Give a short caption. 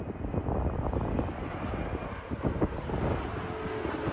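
Bombardier CRJ-700 regional jet's twin turbofan engines rumbling and hissing as it flies low on final approach, the hiss reaching higher as the jet comes closer.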